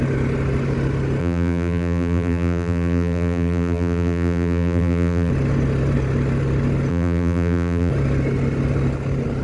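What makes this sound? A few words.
ATV engine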